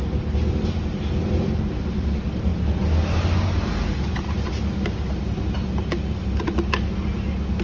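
Steady low hum, with liquid ice cream mix pouring into a stainless-steel machine hopper, then a few light clicks and knocks in the second half as a ladle scrapes the plastic jug.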